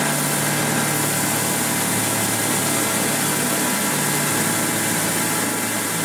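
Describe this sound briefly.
Hegner belt sander and its dust extractor running together, a steady machine noise as a clamped stack of wood samples is sanded on the moving belt.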